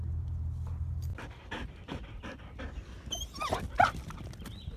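A dog panting quickly, with two short high-pitched whines a little past the middle.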